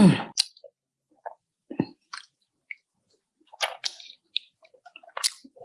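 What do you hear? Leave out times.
Close-miked eating: chewing and crunching in separate short bursts.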